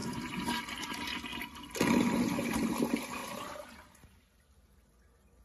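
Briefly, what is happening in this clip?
A 20-inch tall gravity-flush toilet, 1.28 gallons per flush, flushing.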